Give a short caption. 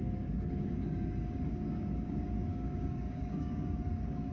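Automatic car wash machinery heard from inside the car.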